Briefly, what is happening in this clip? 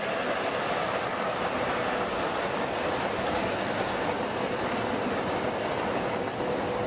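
A 1/8 scale ride-on miniature train running along the track, its wheels clicking over the rails with a steady whine.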